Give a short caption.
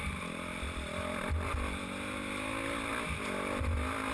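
Dirt bike engine revving up and down as it is ridden over rough trail, heard from a helmet-mounted camera. Sharp knocks and rattles come through at irregular moments.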